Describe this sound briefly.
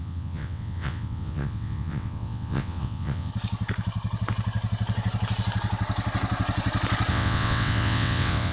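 Honda TRX420 4x4 quad's single-cylinder four-stroke engine idling steadily.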